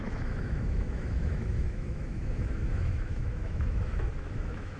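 Wind buffeting a helmet- or chest-mounted action camera's microphone while riding a mountain bike at speed, with the tyres running steadily over a gravel and leaf-covered dirt trail.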